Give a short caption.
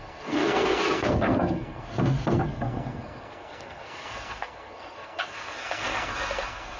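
Sawn wooden planks being handled: a board scraping along another.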